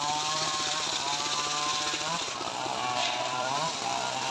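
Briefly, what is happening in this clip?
Homemade engine-driven circular sawmill ripping a teak log lengthwise.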